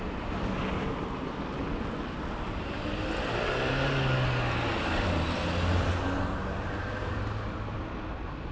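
A car passing on the road, its engine and tyre noise growing louder toward the middle and then fading away.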